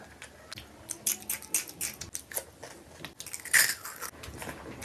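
Close-miked eating sounds: wet chewing and mouth clicks as a mouthful of rice and kidney-bean curry is eaten by hand, with a louder smack just under four seconds in.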